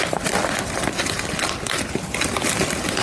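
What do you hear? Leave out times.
Thin plastic strapping band (packing strap) handled and woven by hand: strips slide, flex and snap against each other in irregular, fairly quiet ticks and rustles.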